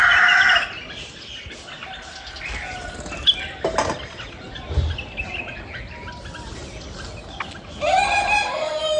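A rooster crowing twice: one crow right at the start and another near the end that drops in pitch as it finishes, with a few faint clicks between.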